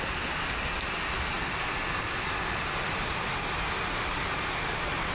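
Steady cockpit noise of a parked Airbus A380: an even rush of air and machinery, with a faint high whine slowly falling in pitch and a few light ticks.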